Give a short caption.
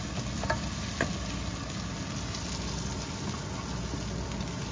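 Chopped onions with ginger-garlic paste sizzling as they fry in a pot, stirred with a wooden spatula, with a few sharp knocks of the spatula against the pot.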